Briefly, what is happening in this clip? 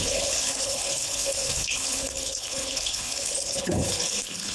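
Nut-filled qatayef frying in hot oil in a pan: a steady sizzle with scattered small crackles and pops.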